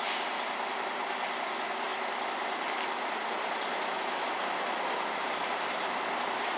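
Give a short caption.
Heavy-duty tow truck's diesel engine running steadily, with a few short hisses of compressed air from its air system.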